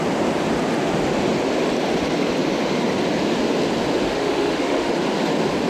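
Fast river water rushing over a rocky rapid: a steady, even rush of whitewater.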